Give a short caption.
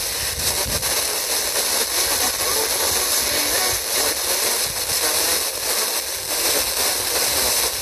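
FM radio hiss from a TEF6686 receiver tuned to a weak, noisy signal during a band scan, with faint program audio barely showing under the noise.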